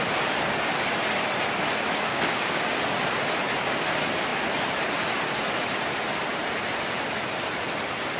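A steady rushing hiss, even and unbroken, with a single faint click about two seconds in.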